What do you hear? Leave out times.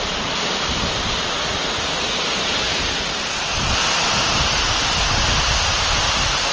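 Waterfall pouring steadily onto boulders and into a pool, a constant rush of water.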